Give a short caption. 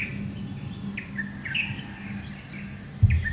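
Small birds chirping and singing again and again, over a steady low rumble, with a few dull thumps.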